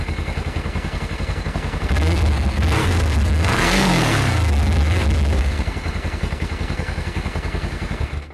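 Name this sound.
motorcycle engine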